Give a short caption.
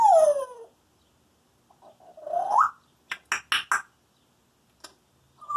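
African grey parrot whistling and clicking.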